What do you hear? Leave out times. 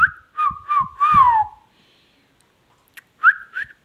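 Rose-ringed (Indian ringneck) parakeet calling in short bouts: runs of rapid clicks, short whistled phrases that slide down in pitch, and two bursts of harsh, buzzy chatter, with pauses between.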